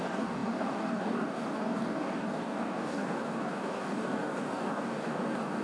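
Steady running noise inside a train's generator van as the train rolls along: the van's diesel generator set and the wheels on the rails, even and unchanging.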